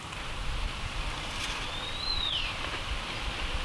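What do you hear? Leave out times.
Forest birds calling faintly.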